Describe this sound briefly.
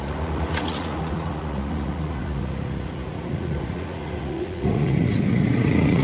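An engine running steadily.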